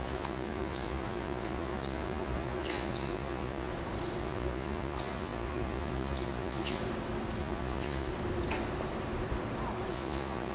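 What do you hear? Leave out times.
Steady outdoor background noise with a constant low hum, dotted with faint high clicks and one short falling chirp late on.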